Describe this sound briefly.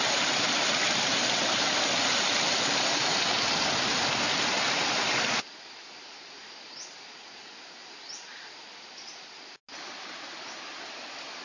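Water rushing over boulders in a rocky mountain stream.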